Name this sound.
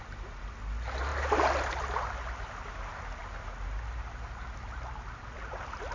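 waves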